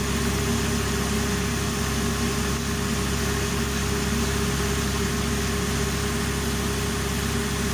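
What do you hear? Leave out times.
Motor of a jewellery chilai (cutting) machine running steadily with a constant hum that does not change.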